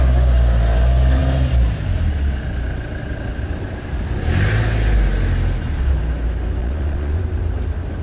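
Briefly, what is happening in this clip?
Motor vehicles passing on a city street: engine rumble and tyre noise swell and fade as they go by, about three in turn, with engine pitch rising and falling.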